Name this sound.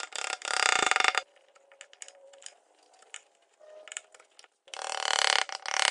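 router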